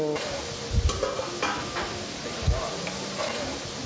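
Butter pan sauce poured from a hot skillet over shrimp on a plate, with clicks and knocks of the metal pan and tongs. Two dull thumps come about one second and nearly three seconds in.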